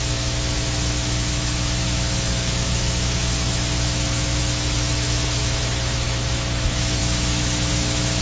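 Steady hiss with a low, even hum: the recording's own background noise with no programme sound. One faint click about six and a half seconds in.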